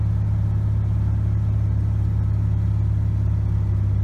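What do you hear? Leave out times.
Cessna 180 Skywagon's six-cylinder Continental O-470 engine and propeller droning steadily in flight, heard from inside the cockpit.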